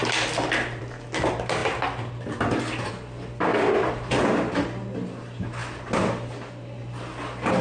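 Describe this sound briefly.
Stiff clear plastic blister packaging of a toy set being handled and pressed: irregular crackles and clacks of plastic, with a few sharper knocks scattered through, over a faint steady low hum.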